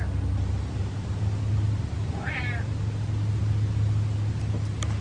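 Domestic cat meowing twice: a short, high meow at the start and another about two and a half seconds in, over a steady low hum.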